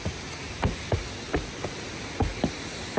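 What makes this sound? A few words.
waterfall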